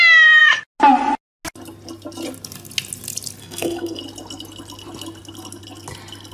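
A loud, high-pitched cry about a second long, rising and then held, followed by a shorter cry. After that, a thin stream of water from a tap runs steadily and faintly into a plastic water bottle, over a low hum.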